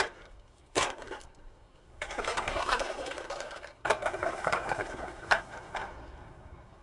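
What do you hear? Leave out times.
Water streaming and splashing off a mesh keep net full of beer cans as it is hauled out of a river, with a few sharp knocks of the cans against each other.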